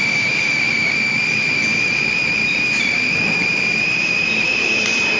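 Steady, unbroken high-pitched insect trill. A short burst of noise cuts in once, about five seconds in.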